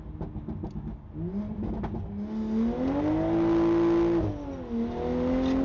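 2020 Toyota Supra's engine running with no exhaust fitted, loud, under hard acceleration. The revs climb from about a second in, drop sharply at an upshift just past the middle, then climb again.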